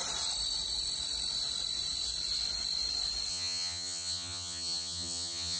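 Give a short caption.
CNC gantry plasma cutter's torch cutting steel plate.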